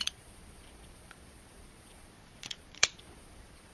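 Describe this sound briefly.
Kitchen scissors snipping through a small largemouth bass as it is gutted. There are a few short, sharp snips.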